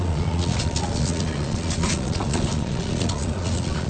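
Light taps, clicks and rustles of paper-wrapped firecrackers being set down and lined up by hand on a wooden floor.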